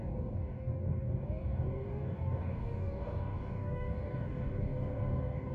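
Propeller-driven aerosled (aerosani) running at speed over sea ice: a loud, steady engine-and-propeller drone whose pitch climbs a little about one and a half seconds in.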